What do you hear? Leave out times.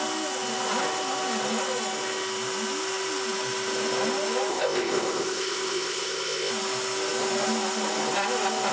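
A CNC machine cutting cardboard. The rotary-tool spindle spins with a steady whine, and the stepper motors whine in repeated rising and falling arcs as the axes speed up and slow down along the toolpath.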